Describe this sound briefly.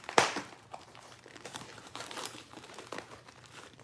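Plastic mailer packaging and wrapping crinkling and rustling as a package is cut open and the item unwrapped, with some tearing.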